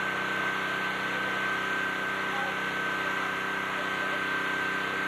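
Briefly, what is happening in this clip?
A steady mechanical hum, like a small engine running at a constant speed, with a thin high whine over it.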